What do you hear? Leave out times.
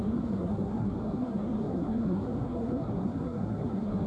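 Steady road noise heard from inside a moving car: tyre and engine drone while cruising on a multi-lane road.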